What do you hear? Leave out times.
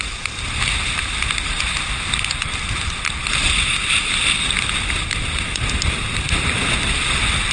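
Heavy storm surf churning and breaking against a rocky sea wall, a steady rushing wash with low rumble, while strong wind buffets the camera microphone.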